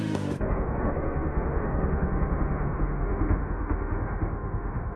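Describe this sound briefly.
Dirt bike engine revving.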